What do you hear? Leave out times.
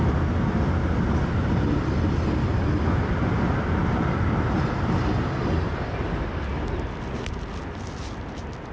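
A vehicle passing close by.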